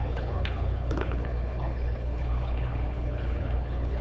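A pool shot played: faint sharp clicks of the cue tip on the cue ball and of ball striking ball, two or three in the first second or so, over a steady low hum.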